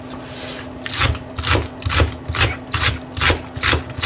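Kitchen knife slicing green onion (negi) on a cutting board: steady chops through the stalk onto the board, about two a second, starting about a second in.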